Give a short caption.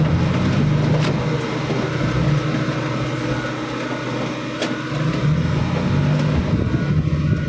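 Car crusher running under load, its engine pitch dipping and recovering as it works. Scattered sharp cracks and pops come from the car body being crushed.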